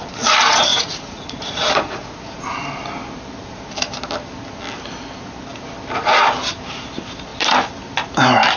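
Paper being creased and folded against the edge of a metal ruler on a wooden tabletop: a handful of short rustles and scrapes, with a sharper knock and scraping near the end as the ruler is moved aside.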